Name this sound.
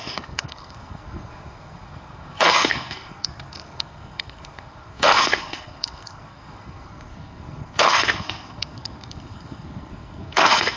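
pistol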